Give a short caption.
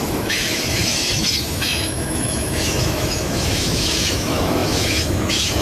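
Double-stack intermodal well cars rolling past: steel wheels rumbling and clicking over the rail joints, with a thin high-pitched wheel squeal.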